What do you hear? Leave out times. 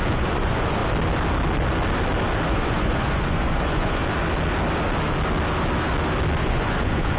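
Honda Winner X motorcycle's 150 cc single-cylinder engine held at high speed, mixed with heavy wind rushing over the microphone. Loud and steady, with no change in pitch.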